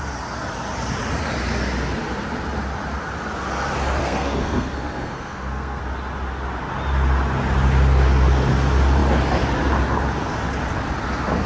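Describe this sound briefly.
Road traffic going by: a steady wash of passing vehicles.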